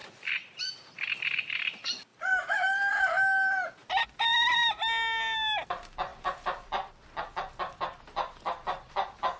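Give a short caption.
A run of animal calls.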